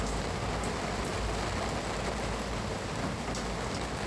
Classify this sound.
Sound effects > Natural elements and explosions